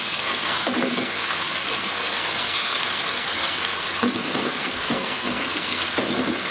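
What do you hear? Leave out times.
Eggs frying in oil and dark sauce in a nonstick wok: a steady loud sizzle, with the spatula scraping and pushing in the pan now and then.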